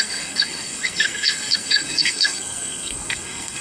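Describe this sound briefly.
Vulturine guineafowl calling.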